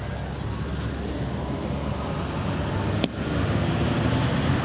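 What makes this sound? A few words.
car engine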